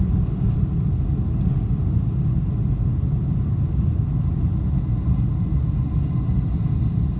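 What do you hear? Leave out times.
Boeing 747-400 airliner heard from inside the cabin during its takeoff roll and initial climb: a loud, steady, deep rumble from its four engines at takeoff thrust.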